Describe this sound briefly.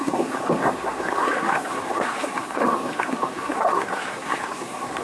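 Canoe paddles dipping and pulling through calm river water.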